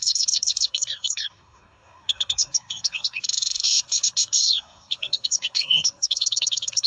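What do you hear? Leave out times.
Wild-caught European goldfinch singing: phrases of fast twittering notes and rapid buzzy trills, broken by short pauses.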